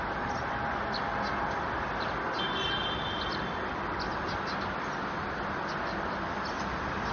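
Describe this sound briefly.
Scattered short bird chirps over a steady low outdoor rumble.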